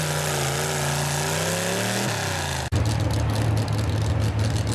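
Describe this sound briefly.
Pro stock two-wheel-drive mini truck engine at full throttle pulling a weight-transfer sled.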